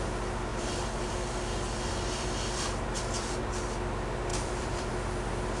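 Steady low electrical hum with a faint hiss, and a few brief soft rustles between about two and a half and four seconds in.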